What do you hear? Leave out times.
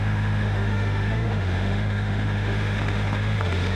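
Komatsu D20 bulldozer's diesel engine running steadily under work, its drone wavering slightly with load.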